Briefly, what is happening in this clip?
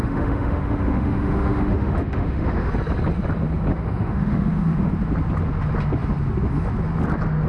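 Honda Accord racing car's engine heard from inside its stripped cabin, accelerating hard from about 20 to 65 mph, its pitch climbing again and again as it revs up through the gears, over steady road and wind noise.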